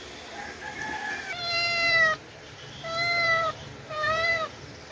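A pet's drawn-out cries: one faint, then four clear ones roughly a second apart, each rising then falling in pitch, as the animal begs for the sardine-and-rice food being mixed.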